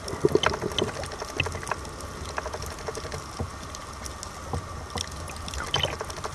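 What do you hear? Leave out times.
Underwater water sound.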